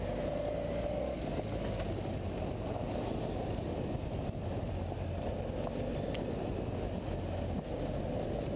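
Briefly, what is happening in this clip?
BMW F 800 GS parallel-twin engine running steadily under way on a gravel track, with a broad rush of wind and tyre noise over it.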